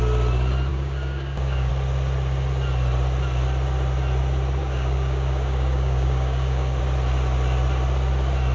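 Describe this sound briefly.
Diesel engine of a heavy earthmoving machine running steadily.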